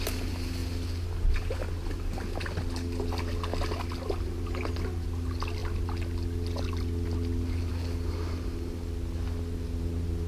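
Handling noises and scattered clicks as a small fish is taken from the stream by hand and held for unhooking, with one sharp thump about one and a half seconds in, over a steady low hum.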